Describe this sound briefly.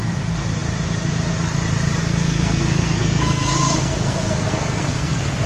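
Steady low rumble of vehicle traffic.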